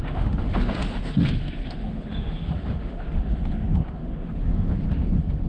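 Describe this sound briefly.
Wind rumbling on the microphone aboard a fishing boat, with scattered knocks of gear on the boat.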